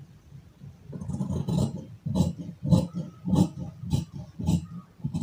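Scissors cutting through garment fabric and its ironed-on fusing interfacing, a series of separate snips about one every half second or so, beginning about a second in.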